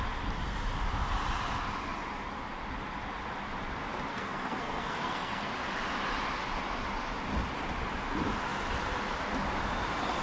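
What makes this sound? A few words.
tram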